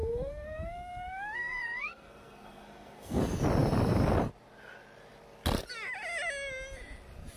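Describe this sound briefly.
A child's voice making wordless character noises.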